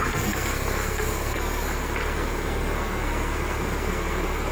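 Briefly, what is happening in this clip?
JCB 30 Plus mini excavator's diesel engine running steadily as it digs.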